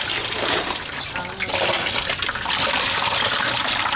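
Coconut milk running and splashing into a plastic basin as grated coconut chaff is wrung out by hand in a washcloth; the flow gets louder about two seconds in.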